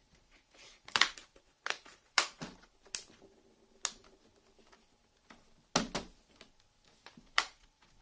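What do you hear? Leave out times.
A Dell Inspiron 15 5570 laptop's plastic screen bezel being pressed back onto the lid by hand, its clips snapping into place in a long run of sharp, irregular clicks.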